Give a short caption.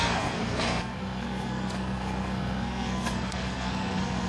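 A steady low mechanical hum.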